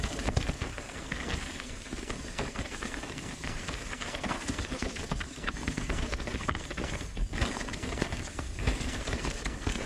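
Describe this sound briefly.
Nukeproof Dissent 290RS downhill mountain bike clattering over rough, rocky, loose trail at speed. The tyres crunch over rock, dirt and leaves, with constant rattling knocks from the bike.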